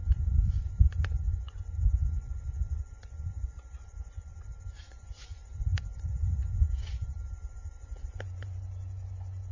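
Crickets chirping in a steady high-pitched buzz. Beneath it an uneven low rumble gives way, about eight seconds in, to a steady low hum, with a few scattered clicks.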